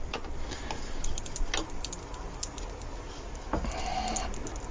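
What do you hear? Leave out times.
Irregular light metallic clicks and clinks of small steel parts, screws and a wrench being handled and fitted on a metal lathe's cross-slide carriage.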